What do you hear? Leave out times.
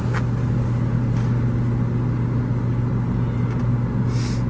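Engine running at a steady idle: an unchanging low hum, with a few faint clicks on top.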